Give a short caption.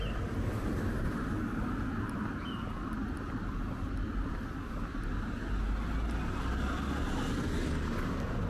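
Outdoor street sound with cars passing one at a time.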